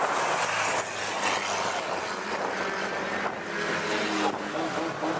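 Nissan Micra banger race cars' engines running and revving around the oval, with a steady noisy wash of engine and tyre sound; the pitch rises in the second half.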